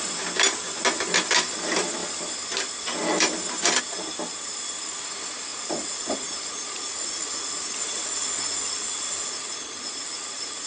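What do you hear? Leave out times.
Gas burner of a Bestargot Pixel grill hissing steadily while its valve is adjusted toward a blue flame.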